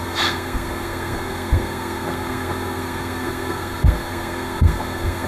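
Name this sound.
electrical hum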